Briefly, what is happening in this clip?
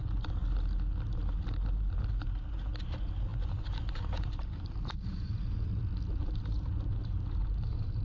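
Wind rushing over an action camera's microphone while a mountain bike descends a wet track, with tyres rumbling and rattling over stones.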